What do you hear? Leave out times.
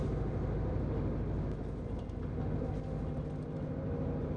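On board a 1999 New Flyer D40LF diesel bus under way.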